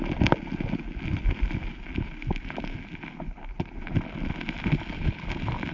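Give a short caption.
Underwater sound of digging in a gravelly riverbed.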